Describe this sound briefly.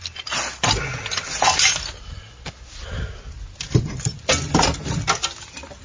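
Metal clinking, clanking and knocking from a hydraulic puller and a BMW E36 halfshaft as they are worked and handled.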